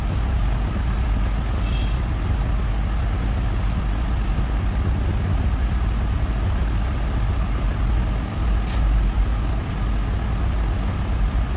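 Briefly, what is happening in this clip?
Steady low rumbling background noise.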